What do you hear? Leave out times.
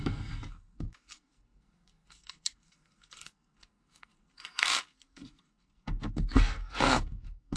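Cordless drill driving screws into a wooden ceiling panel to fix a wall bracket. It runs in several separate bursts.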